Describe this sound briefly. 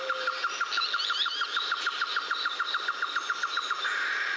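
Nature ambience of birds over a steady background hiss.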